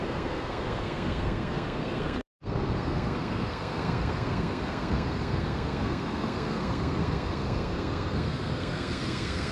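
Loud, even rushing noise with most of its weight in the low end, cutting out completely for a split second about two seconds in.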